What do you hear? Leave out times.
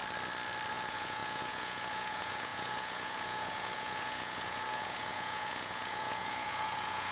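Craftsman 20V brushless impact driver hammering steadily under heavy load as it drives a 6-inch lag screw into a log without a pilot hole.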